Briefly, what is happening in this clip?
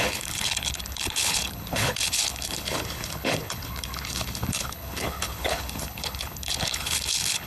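Thin polythene sheet crinkling and crackling as it is pulled taut over a bucket and pressed down under a rubber ring, with many sharp plastic snaps and rustles.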